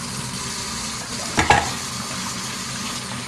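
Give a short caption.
Kitchen tap running steadily, filling a pot with water for boiling.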